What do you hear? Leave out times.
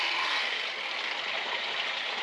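Electric fillet knife cutting fish.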